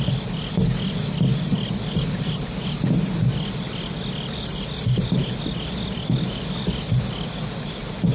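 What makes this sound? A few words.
fireworks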